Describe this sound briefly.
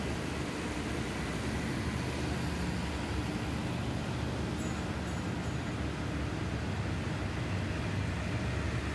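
Express passenger train's carriages rolling past the platform: a steady rumble with a low engine hum.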